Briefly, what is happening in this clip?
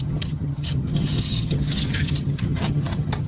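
Crunching and scraping in deep snow as a stick is pushed down into it to gauge the depth, a series of short sharp crunches and clicks over a steady low rumble of wind on the microphone.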